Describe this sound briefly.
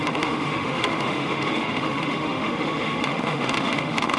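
Dune buggy's engine running steadily as it drives along a dirt track, with a few sharp knocks from the bumps along the way.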